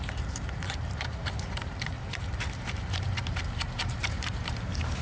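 Flathead screwdriver blade scraping caked grime off the teeth of a bicycle rear derailleur's pulley wheel: faint, irregular clicks and scrapes.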